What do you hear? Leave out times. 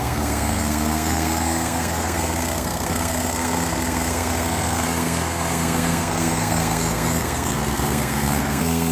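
Diesel engines of two Mahindra tractors, one a Mahindra 415 DI, running hard under load as one tractor tows the other through mud. The engine pitch steps up and down a few times.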